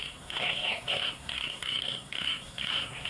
樹蛙亭, Puli Township - Frogs chirping
Sound of insects, Frogs chirping
Zoom H2n MS+XY
Nantou County, Puli Township, 桃米巷29-6號, 11 August 2015